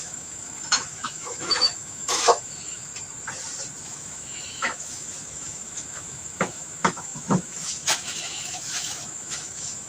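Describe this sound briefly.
A faint, steady high-pitched tone, with about ten short faint clicks and taps scattered through it.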